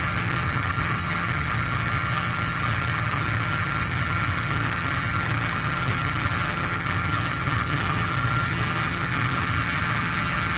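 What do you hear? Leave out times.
Motor and propeller of a 1400 mm RC L-4 Grasshopper (Piper Cub) model plane running at steady throttle.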